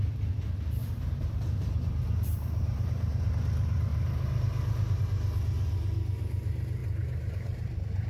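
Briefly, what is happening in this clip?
Freight train of autorack cars rolling past close by: a steady, loud low rumble of wheels on rail, with scattered clicks as the wheels cross rail joints.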